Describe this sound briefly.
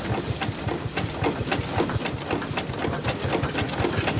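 1920 Advance Rumely steam traction engine running with a fast, even beat and steam hiss.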